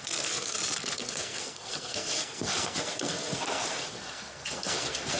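Carpet being cut with a knife at the skirting board and the cut edge tucked down over the gripper: a run of rough scraping and rustling with many sharp clicks.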